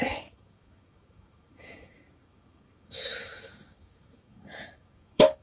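Someone rummaging through a kitchen cupboard: a few faint, short rustles and breaths, then one sharp knock near the end.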